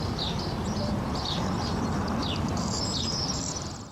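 Small birds chirping faintly, short downward-sliding chirps about twice a second over faint open-air background noise, fading out just before the end.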